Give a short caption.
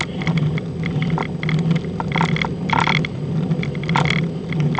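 Road bicycle ridden on tarmac: a steady low rumble with many short clicks and rattles scattered throughout.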